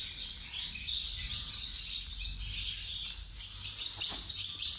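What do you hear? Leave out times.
Many small birds chirping and twittering at once, a dense high-pitched chatter that keeps up without a break.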